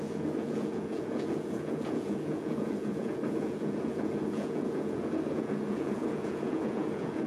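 Electric potter's wheel running at a steady speed while a clay cylinder is shaped on it: a continuous rumble with a faint steady hum.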